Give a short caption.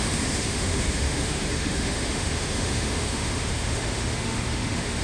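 Steam locomotives 3801 and 3526 double-heading a heritage train as it rolls slowly into the platform.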